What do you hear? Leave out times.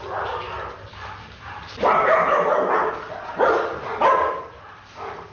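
Dogs barking and yipping over and over in short, irregular calls.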